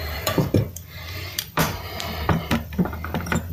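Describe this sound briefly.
Small clicks, taps and handling noises from work at a wooden workbench: an adhesive bottle's cap being screwed on and a fishing lure being clipped into a metal clamp.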